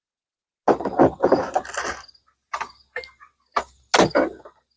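Clattering knocks and rubs from a plastic shower pump head and its cable being handled and set down on a wooden bench, in several short, irregular bursts, the loudest about a second in and again about four seconds in.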